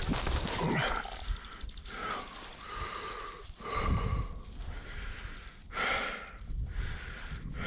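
A person breathing hard in a run of noisy breaths, one every second or two, with rustling steps through snow-covered grass.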